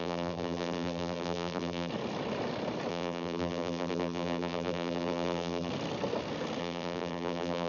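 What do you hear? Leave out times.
Truck-mounted Eschlböck Biber 84 wood chipper running at full power, loud and steady, as its crane feeds birch logs into the infeed and the chips are blown out of the spout.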